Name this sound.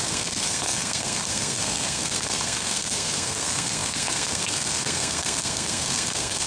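snowfall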